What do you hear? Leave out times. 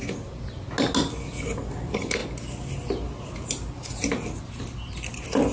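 Folding hex key turning a bow-sight mounting screw: small metallic clicks and scrapes.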